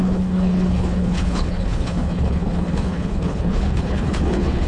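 Mercedes-Benz OH 1526 coach heard from inside the passenger cabin on the move: low engine and road rumble with occasional light rattles. A steady engine hum fades about halfway through.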